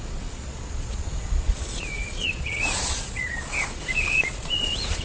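A small songbird singing a run of short, quick warbling phrases, starting about two seconds in, over a low outdoor rumble. A few sharp clicks fall among the phrases, the loudest just before the end.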